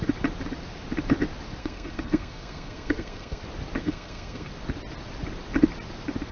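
Small waves lapping against a fibreglass skiff's hull, a faint, irregular run of soft slaps and plops.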